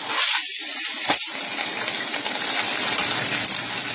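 Butter and cream cheese sizzling in a nonstick frying pan while a wooden spatula pushes them around, with a few short scrapes. The sizzle is brightest about half a second in.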